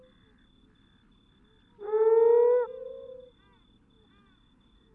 Temeraire Rd, Rottnest Island WA, Australien - Sounds of Moaning Frogs and Paradise Shelducks in the night
Moaning Frogs calling from burrows in the ground. Shelducks calling from nearby lake, on a calm and warm night. Recorded with a Sound Devices 702 field recorder and a modified Crown - SASS setup incorporating two Sennheiser mkh 20 microphones.
Western Australia, Australia, 3 May 2012